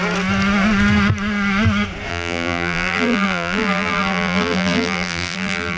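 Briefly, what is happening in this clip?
A motocross bike's engine at high revs, heard close up from an on-board camera. Its pitch rises and falls constantly as the rider works the throttle, with a few sudden drops, over occasional knocks from the rough track.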